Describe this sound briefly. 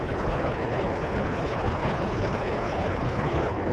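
Loud, steady wind rush on a camera mounted outside on the wing strut of an Ikarus C42 microlight in flight, with the engine and propeller running underneath.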